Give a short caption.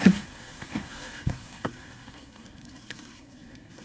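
A few knocks and thumps on a boat deck as a just-caught redfish is lifted and handled.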